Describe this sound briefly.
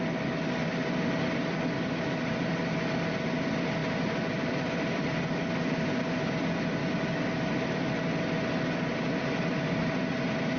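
Helicopter in forward flight heard from inside the cabin: a steady, loud drone of engine and rotors with a constant high whine over it, unchanging throughout.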